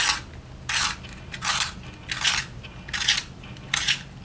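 Holbein T'Gaal handheld pencil sharpener, set to its longest-taper setting, shaving the wood of a coloured pencil as it is twisted. It gives a dry scraping rasp with each turn, about six strokes a little under a second apart.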